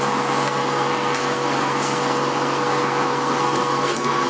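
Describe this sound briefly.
Heavy-equipment diesel engine running steadily at a constant pitch.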